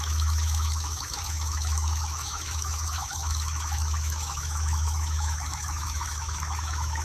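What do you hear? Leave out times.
Water trickling steadily from a tiered garden fountain, with a steady high insect drone and a low rumble underneath.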